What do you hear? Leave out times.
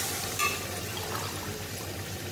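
Water being poured into a large metal pot of hot fried mutton masala, sizzling and splashing, with a few sharp metal clinks against the pot.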